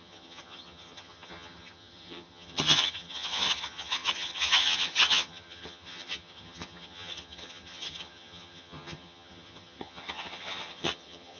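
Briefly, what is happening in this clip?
Domestic fowl clucking in a farmyard.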